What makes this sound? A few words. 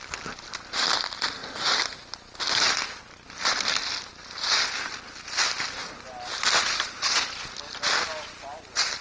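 footsteps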